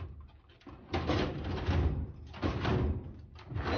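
Steel file-cabinet drawer pulled open on its slides, with the tools inside rattling and clattering: several loud scraping bursts after a quiet first second.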